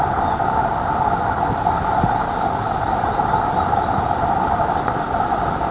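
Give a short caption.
Steady droning chorus of rainforest insects.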